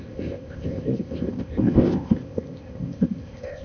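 2014 Jeep Wrangler Unlimited's 3.6-litre V6 running low and steady as it crawls up a rutted hill. Scattered knocks and thumps from the Jeep and its tyres on the rough ground fall through the middle of it.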